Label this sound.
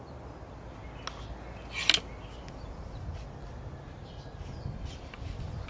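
air rifle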